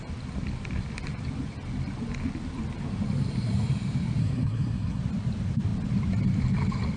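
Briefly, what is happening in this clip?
Scuba regulator breathing underwater.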